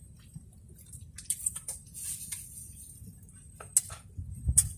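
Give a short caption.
Eating and food handling: small clicks, smacks and crinkles as grilled fish is picked apart by hand from a plastic-lined plate and eaten, over a steady low rumble.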